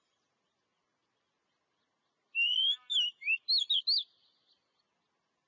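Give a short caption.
Female oriental magpie-robin calling.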